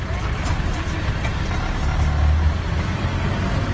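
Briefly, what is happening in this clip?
Minibus running on the road, heard from inside the cabin: a steady low engine and road rumble, with passengers' voices chattering faintly over it.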